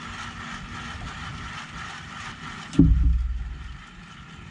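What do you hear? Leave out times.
A steady hum of a boat motor, with wind rumbling on the microphone.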